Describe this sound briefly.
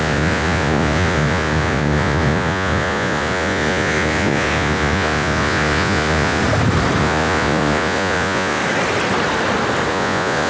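Ocean surf breaking and foaming in the shallows, a steady rush of water, with wind buffeting the microphone.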